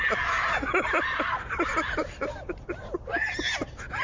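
People laughing hard in rapid, high-pitched bursts of cackling laughter, several per second.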